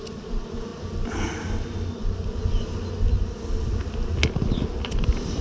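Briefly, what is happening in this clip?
A package of Saskatraz honeybees buzzing with a steady hum while the tin feeder can is slowly slid out of the package, with a few light clicks.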